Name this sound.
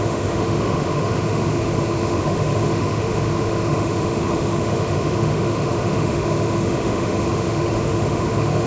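drone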